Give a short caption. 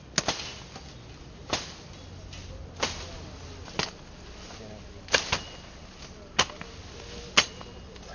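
Machete chopping through brush and woody stems.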